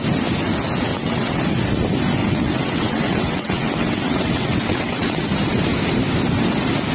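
Waterfall in heavy flood, a steady rush of falling water swollen by cyclone rains.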